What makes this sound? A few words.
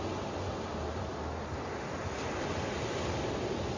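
noise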